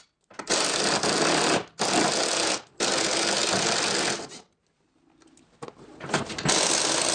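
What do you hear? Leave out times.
Cordless impact wrench hammering in seven short bursts, backing out a car door's hinge bolts.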